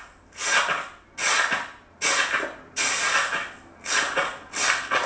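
Foamy, air-filled slime pressed again and again with a metal tool, about seven rhythmic presses in a row, each a rough hissing crackle lasting about half a second. A bit too loud.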